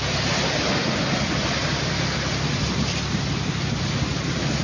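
Surf breaking and washing up the shore, with wind on the microphone, over a steady low drone from a tractor engine hauling in a beach seine net.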